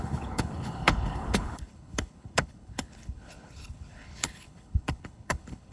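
Irregular sharp wooden clicks and knocks as a thin stick is pushed and worked into dry, twiggy ground, over a low rushing noise that cuts off about one and a half seconds in.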